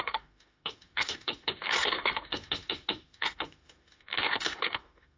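Airsoft guns firing in rapid bursts, sharp cracks and clicks several a second: a short burst at the start, a long run from about a half to three and a half seconds in, and a last burst about four seconds in.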